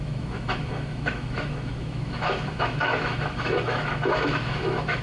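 Film soundtrack heard from a screen in a room: a string of short, breathy vocal bursts from a group of people heaving a large round table up and over, thickest about halfway through, over a steady low hum.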